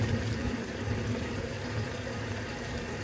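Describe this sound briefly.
Steady low rumble of a small vehicle moving along a paved road.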